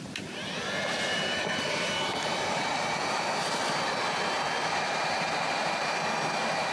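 A sharp click, then an electric heat gun starts about half a second in, its fan whining up to speed and then blowing steadily. It is blowing hot air to melt a beeswax, boiled linseed oil and turpentine paste into canvas.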